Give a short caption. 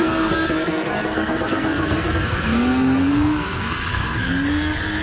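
BMW E36 drift cars sliding around a concrete lot, their engines revving up and down again and again with tyres screeching continuously.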